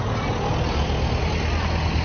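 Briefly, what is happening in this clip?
A motor vehicle passing on the street.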